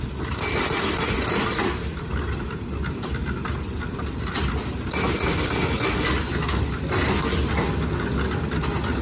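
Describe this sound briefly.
Machinery engine running steadily at idle.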